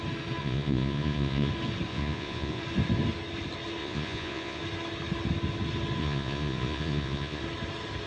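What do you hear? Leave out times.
Doosan hydraulic crawler excavator's diesel engine running with a steady hum, its low rumble swelling and easing several times as the bucket pushes bamboo stakes down into soft peat.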